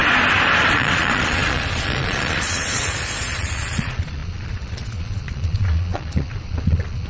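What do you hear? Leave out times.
A jet of liquid spider-web remover hissing as it sprays and spatters against a corrugated metal ceiling and painted board walls.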